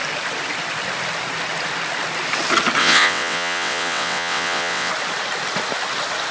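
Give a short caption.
Shallow rocky stream flowing: a faint, steady rush of water.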